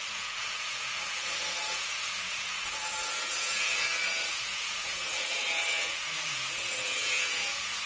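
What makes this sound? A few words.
angle grinder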